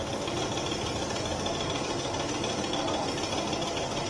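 Air compressor running steadily with a rapid low knock, under the hiss of a gravity-feed spray gun spraying paint.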